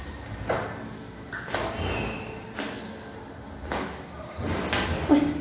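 Footsteps going down a stairwell, one step about every second.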